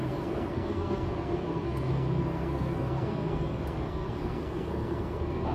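Steady mechanical hum of a TIG welding machine and its water cooler running with no arc struck.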